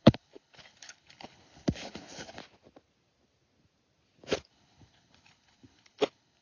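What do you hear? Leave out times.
Scattered clicks and light knocks of a plastic toy V-22 Osprey being handled, with some rustling.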